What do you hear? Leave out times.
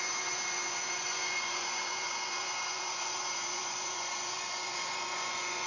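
CNC router spindle cutting wood, a steady whine over the noise of the cut, as the bit mills away the waste around a male inlay piece.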